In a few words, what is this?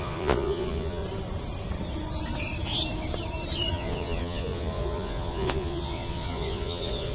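insects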